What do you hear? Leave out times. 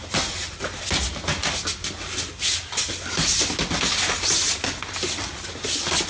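Irregular smacks of boxing gloves landing punches during sparring, with feet shuffling on the ring canvas, over a steady low hum.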